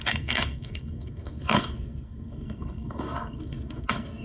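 A few sharp plastic clicks as a Kinder Joy toy capsule is snapped open and its small plastic toy parts are handled, with the loudest click a little under two seconds in and a soft rustle later on.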